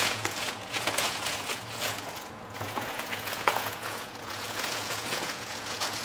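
Thin clear plastic packaging bag crinkling and rustling in irregular crackles as it is pulled open and slid off a new fabric sling bag.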